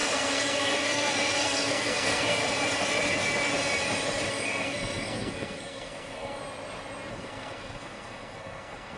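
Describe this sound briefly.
Intermodal freight train of trailers on flatcars rolling past close by, its steel wheels squealing on the rails in steady ringing tones over the rumble and clatter of the cars.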